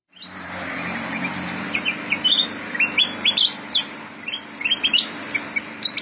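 Caged black-crested bulbul calling in a quick run of short, sharp rising notes, over a steady background hum.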